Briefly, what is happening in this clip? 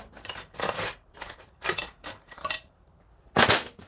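Rusty motorcycle roller drive chain being pulled off its sprockets by hand.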